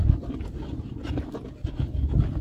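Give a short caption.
Milk simmering in a large metal kadhai over a wood fire, stirred with a long metal ladle: scattered light clicks and scrapes over a low rumbling background.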